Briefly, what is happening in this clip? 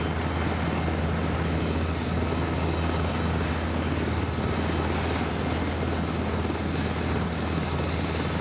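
French Navy Aérospatiale Alouette III helicopter running steadily in a hover and slow flight: the rotor makes a steady low beat over the turbine noise.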